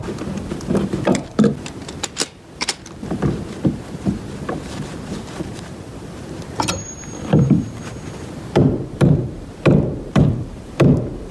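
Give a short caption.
Hammer blows on wood.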